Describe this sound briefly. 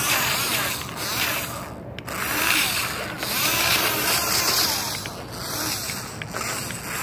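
Geared electric drive motor of a toy RC flatbed tow truck whining as it drives, with plastic tyres rolling on gritty asphalt.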